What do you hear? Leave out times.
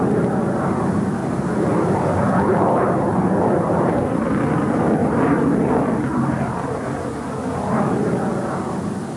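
Jet aircraft engine noise.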